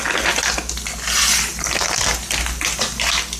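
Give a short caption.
A spatula stirring farofa mix in a saucepan.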